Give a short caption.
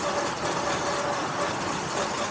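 A 1904 Panhard et Levassor's 3.8-litre four-cylinder engine and drive running steadily at road speed, with a steady high whine held throughout.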